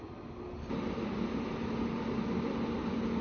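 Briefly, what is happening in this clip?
WAP-7 electric locomotive moving slowly alongside the train, with a few metal clanks, for the engine change.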